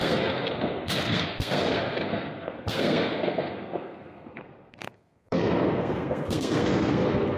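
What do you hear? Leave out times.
Fireworks going off at night.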